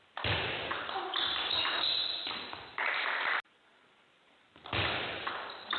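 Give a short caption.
Table tennis ball being struck back and forth: a string of sharp pings as it hits the rackets and the table.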